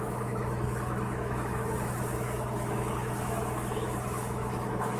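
Pump boat (outrigger banca) engine running steadily at cruising speed, with water rushing and splashing along the hull.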